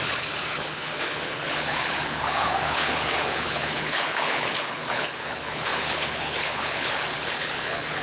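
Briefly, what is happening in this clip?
Radio-controlled cars racing on a dirt track: the high whine of their motors rises and falls as they speed up and slow down, over a constant scrabble of tyres on dirt and short knocks. A steady low hum runs underneath.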